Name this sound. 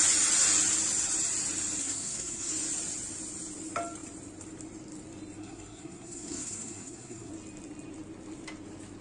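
sizzling oil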